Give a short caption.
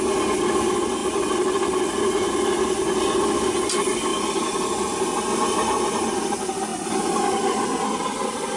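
Waste oil burner (a converted home heating oil burner burning used motor oil) running steadily at full burn, a dense even rushing hum.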